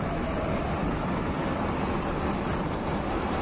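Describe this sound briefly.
Wind buffeting the microphone on a moving motorcycle, over steady engine and road noise from following close behind a bus.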